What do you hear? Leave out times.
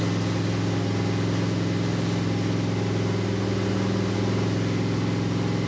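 Freshly started 8.0-litre carburetted V8 running unmuffled.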